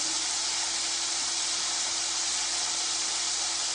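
Steady hiss with a faint, even hum underneath, unchanging throughout: kitchen background noise.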